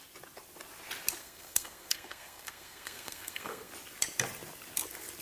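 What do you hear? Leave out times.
Close-miked eating sounds: chewing and biting mixed with irregular sharp clicks and clinks of metal kitchen scissors and tongs cutting up braised dried pollack on a ceramic plate.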